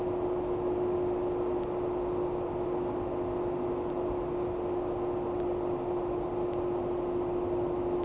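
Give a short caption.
TIG welding arc on a chrome motorcycle muffler end, welding up a crack: a steady buzzing hum over a hiss.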